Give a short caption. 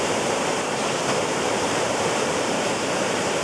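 Waterfall in high flow after a week of heavy rain, its water rushing and splashing steadily over boulders into a rocky pool.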